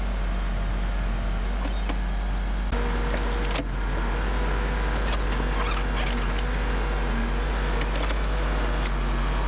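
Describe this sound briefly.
Backhoe loader's diesel engine running steadily while its hydraulic digging arm works tree stumps out of the ground.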